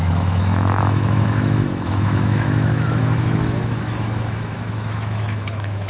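Biplane's piston engine and propeller running steadily close by, a low drone, with a second engine tone wavering in pitch through the middle. A few sharp clicks near the end.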